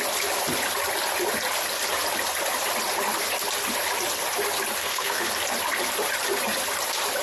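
A small rocky river flowing steadily, a constant trickling, running-water noise.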